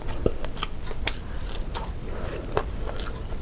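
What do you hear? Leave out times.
Close-miked eating sounds: a person biting and chewing vada pav and a fried green chilli, with many short, sharp crunchy and wet mouth clicks throughout.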